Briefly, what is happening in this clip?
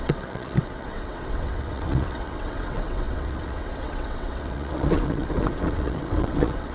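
Car engine revving under load while the wheels, fitted with homemade snow chain bracelets, churn through deep snow with knocks and clatter, heard from inside the car.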